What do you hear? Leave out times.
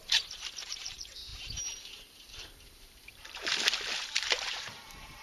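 A hooked largemouth bass splashing and thrashing at the water's surface as it is reeled in. There are several sharp splashes.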